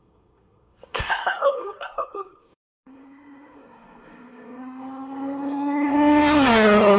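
Short bursts of a laughing voice, then, from about three seconds in, a steady motor hum that grows steadily louder. Its pitch creeps up slowly and then drops near the end.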